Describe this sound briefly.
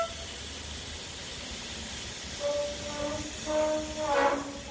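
Steady hiss of air venting from the tank lift's pneumatic airbag as the lift is lowered, the tank settling back onto the center-mount chassis.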